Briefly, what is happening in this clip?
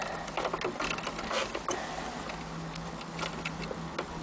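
Irregular clicks, knocks and scrapes as a Singer electric sewing machine's plastic casing is handled and turned over.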